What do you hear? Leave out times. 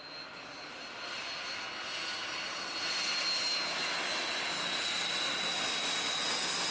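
Airbus A330-300 jet airliner passing overhead on final approach to land.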